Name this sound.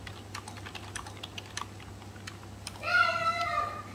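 clicking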